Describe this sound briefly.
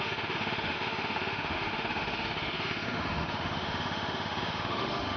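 PowerFist 6.5 HP 196cc single-cylinder four-stroke Honda-clone engine on a go-kart, running steadily just after a cold start.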